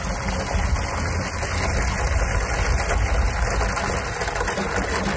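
Water running through a hose from a cooler into a sprayer tank: a faint, steady trickling hiss.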